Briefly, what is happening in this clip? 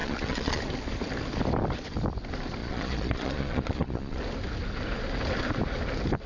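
Wind rushing over the microphone and tyres on dirt during a fast mountain-bike descent, with frequent knocks and rattles from bumps and landings.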